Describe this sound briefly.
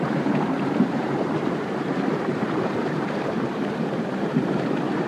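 Water rushing steadily through the concrete channel of a salmon hatchery's fish ladder.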